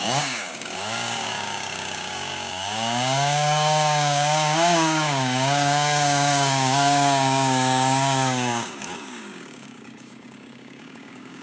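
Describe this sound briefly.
Chainsaw cutting through a basswood trunk.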